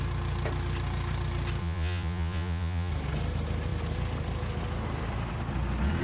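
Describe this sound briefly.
Diesel engine of a small crawler bulldozer running steadily, heard from on the machine.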